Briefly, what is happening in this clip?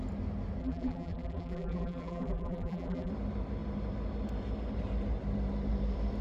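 Diesel engines of a pair of CN road-switcher locomotives running steadily in a rail yard: a low rumble with a constant hum.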